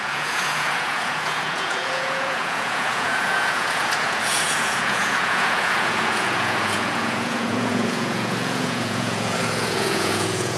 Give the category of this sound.
Soundscapes > Urban